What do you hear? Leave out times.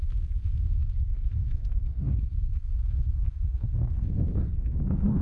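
Wind buffeting a moving camera's microphone.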